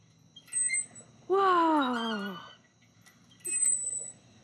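A child's voice making one drawn-out call, about one and a half seconds in, that falls steadily in pitch for about a second. Near the end come a few short, breathy noisy bursts.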